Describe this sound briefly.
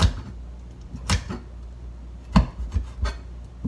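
Kitchen knife slicing a small dried red chili pepper on a cutting board.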